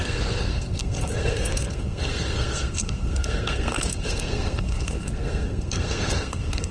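Small clicks, scrapes and rustles of hands handling a netted musky and its hooked lure in a landing net, with one sharper click about three and a half seconds in, over a low steady rumble.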